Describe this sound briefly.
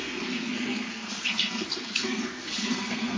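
Bathroom sink tap running steadily while a small dog's paws are rinsed under it, the water splashing unevenly over a low steady hum.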